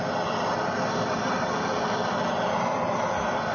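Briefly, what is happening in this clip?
Handheld butane blowtorch burning with a steady hiss as its flame sears salmon-topped sushi rolls.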